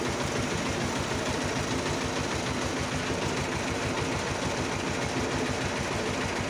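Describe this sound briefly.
Small engine running steadily at idle with a fast, even low thumping, together with the steady rush of the kulfi freezer's condenser fan.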